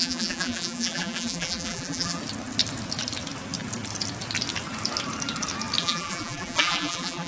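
Banana flower fritters sizzling and crackling in hot cooking oil in a wok as they fry to golden brown, with a brief louder hiss about six and a half seconds in.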